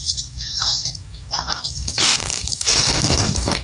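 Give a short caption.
Crunching and scraping of a bare hand digging through crusted, granular white debris and soil.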